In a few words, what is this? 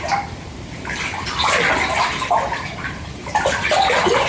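bath water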